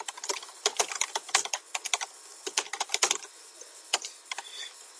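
Typing on a computer keyboard: a quick, dense run of keystrokes for about three and a half seconds, then a few scattered key presses.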